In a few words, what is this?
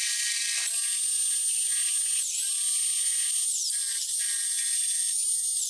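jigsaw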